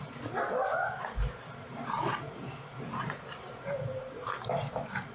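A dog whining and yipping in short pitched calls, with a knife clicking a few times on a plastic cutting board as fish is cut.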